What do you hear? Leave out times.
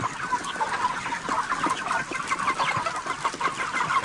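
A large flock of broiler chickens crowded in a shed, many birds clucking and calling at once in a dense, unbroken chatter.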